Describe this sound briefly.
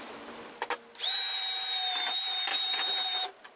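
A few light clicks and knocks of handling.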